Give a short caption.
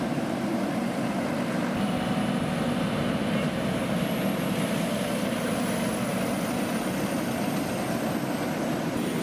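Large tractor diesel engines running steadily under load.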